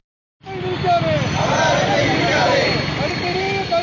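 A brief silent gap, then roadside ambience: several people's voices overlapping over a steady traffic rumble.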